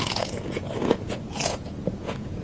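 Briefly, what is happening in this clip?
Crisp crunching and chewing of chicharon bulaklak, deep-fried pork mesentery, as pieces are bitten and chewed, with softer chewing between the crunches.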